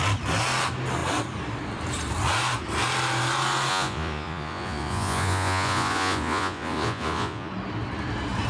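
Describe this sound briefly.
Monster truck's supercharged V8 engine revving hard over and over.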